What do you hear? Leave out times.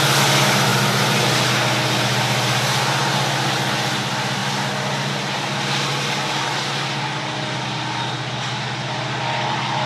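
Freight train with diesel locomotives rolling past: wheel and rail noise under the steady drone of a locomotive engine. The whole sound slowly fades and loses its hiss as the train draws away.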